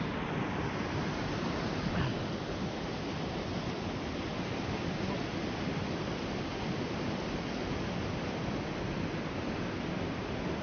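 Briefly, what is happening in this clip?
Waterfall's white water pouring and churning into the lake: a steady, unbroken rush of water.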